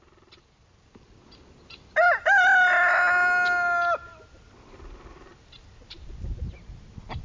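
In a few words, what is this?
rooster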